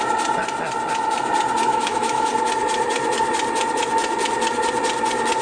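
Butane gas torch burning steadily under a homemade copper steam boiler: a continuous hissing burner noise with a rapid, even flutter and a steady tone running through it. The boiler is still heating and has not yet built pressure.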